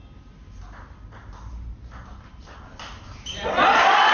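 Table tennis rally: the ball clicks off paddles and table about twice a second. Near the end the point is won and spectators break into loud cheering and shouting.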